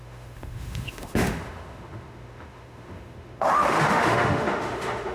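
A ten-pin bowling ball released onto the lane with a sharp thud. A little over two seconds later it hits the pins with a loud crash, and the clatter dies away over about two seconds.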